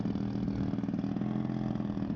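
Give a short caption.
The large petrol engine of a giant-scale RC aerobatic plane running at high power in flight. Its note swings up and down in pitch again and again as the plane maneuvers overhead.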